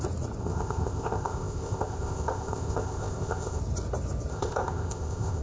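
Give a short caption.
Small screwdriver driving screws into the plastic casing of an iRobot Braava jet M6 mopping robot: faint scattered clicks and scratches.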